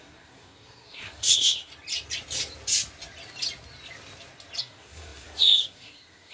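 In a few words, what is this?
budgie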